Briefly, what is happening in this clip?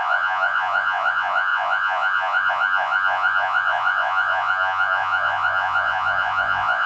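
Several fire engines' sirens yelping together in fast rising-and-falling sweeps, sounded as a commemorative siren salute.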